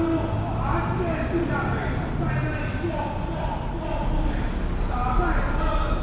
Legislative Yuan, Taipei City - labor protests
labor protests, Sony PCM D50 + Soundman OKM II